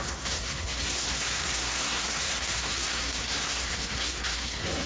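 Clear plastic packaging crinkling now and then as sticker packs are handled, over a steady hiss of heavy rain drumming on a tin roof.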